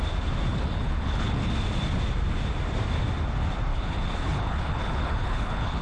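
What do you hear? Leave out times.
Car driving.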